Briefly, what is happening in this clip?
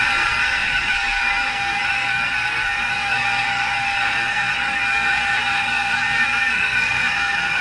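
MiniScribe 2012 MFM hard drive running with a steady, high whine from its worn, noisy bearings while its heads seek back and forth through a seek test.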